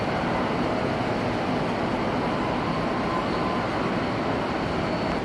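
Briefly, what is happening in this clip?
Model passenger train rolling along its track, a steady running noise over the background noise of the exhibit hall.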